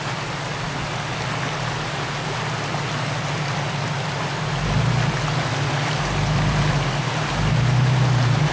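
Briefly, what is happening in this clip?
Jeep Cherokee XJ engine running and revving in swells as the Jeep reverses through a fast river, over the steady rush of the water.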